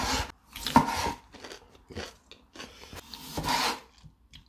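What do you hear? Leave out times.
A kitchen knife slicing a cucumber on a cutting board.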